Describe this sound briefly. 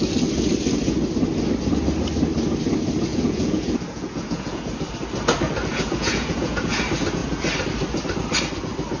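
Steady mechanical rumble of milking parlour machinery.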